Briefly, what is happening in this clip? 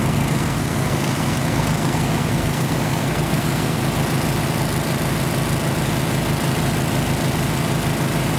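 Engine of a floating gold dredge running steadily at constant speed, with a fast even low throb.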